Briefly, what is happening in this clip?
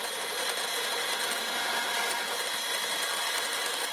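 Makita XGT PB002G 40V brushless portable bandsaw running at about half speed, its worn, dull blade cutting steadily through a metal bar.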